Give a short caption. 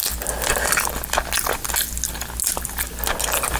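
A person eating rice and curry by hand: steady wet chewing and lip-smacking, with many short clicks and smacks from the mouth.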